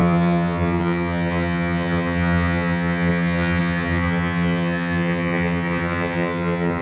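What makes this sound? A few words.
snowmobile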